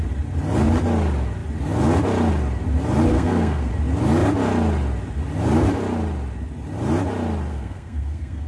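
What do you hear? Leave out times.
A vehicle engine revved again and again over a steady low running rumble.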